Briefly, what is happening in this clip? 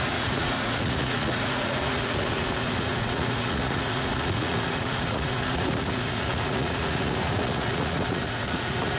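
Yamaha FZ150i's single-cylinder four-stroke engine running steadily at about 8,000 rpm while cruising at highway speed, with wind noise over it.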